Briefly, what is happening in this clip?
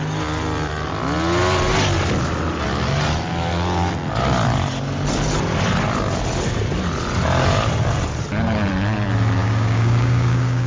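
Two dirt bike engines revving hard, their pitch rising and falling again and again.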